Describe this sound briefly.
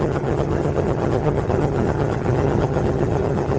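Robinson R44 Astro helicopter running on the ground, its rotor beating in a fast steady chop over a steady engine drone.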